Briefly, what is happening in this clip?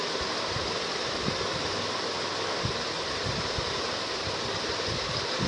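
Steady hiss of background noise.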